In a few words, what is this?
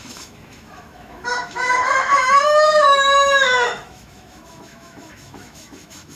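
rooster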